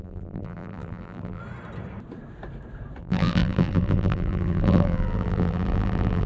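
Suzuki 2.5 hp four-stroke outboard pull-started, catching suddenly about three seconds in and running steadily, freshly put back together after a carburettor clean. Its note changes near the end.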